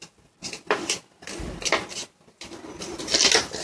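An index card being folded in half and creased by hand: a few faint, short paper crinkles and taps, with a small cluster of them near the end.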